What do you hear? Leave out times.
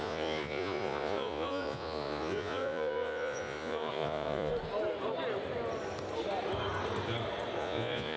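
A basketball bouncing and dribbling on a hardwood court, with the voices of onlookers chattering, in a large gym hall.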